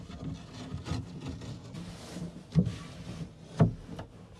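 Rummaging in an under-bed storage compartment to get out a camp stove: rubbing and rustling broken by knocks, the loudest two about three and four seconds in.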